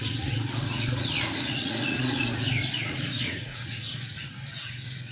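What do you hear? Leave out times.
Small birds chirping in quick, continuous short downward notes.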